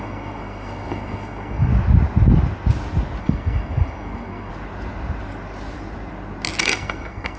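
Handling noise from hands working a plush toy close to the microphone: a run of dull low bumps about one and a half to two and a half seconds in, and a short scratchy rub of fur near the end.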